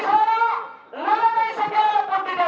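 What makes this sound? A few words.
voices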